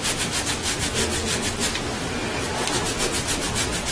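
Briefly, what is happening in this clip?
Fingers rubbing wet bentonite clay into hair.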